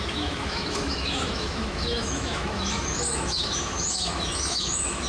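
Small birds chirping: a run of quick, high chirps that slide down in pitch, thickest in the second half.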